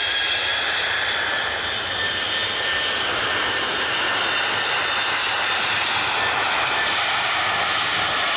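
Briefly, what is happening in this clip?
Twin jet engines of a Ryanair Boeing 737-800 spooling up to takeoff thrust.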